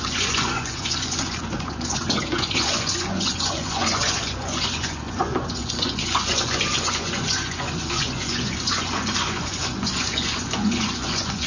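Tap water running and splashing onto an electric-fan blade as it is rubbed clean by hand under the stream, with uneven splashes as the hands move.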